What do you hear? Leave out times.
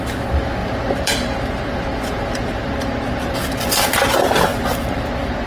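Kitchen handling sounds: sharp knocks and a short clatter of an aluminium sheet pan against a wooden board and a wooden spatula working under the crusty focaccia to lift it out.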